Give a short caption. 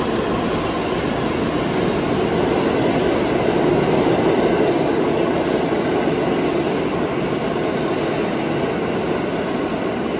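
A New York City subway train running along the track.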